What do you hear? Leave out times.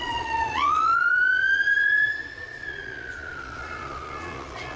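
Fire engine's siren passing close by.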